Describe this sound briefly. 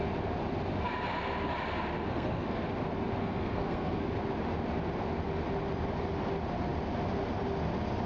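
Siemens-Duwag U2 light-rail cars rolling through a station.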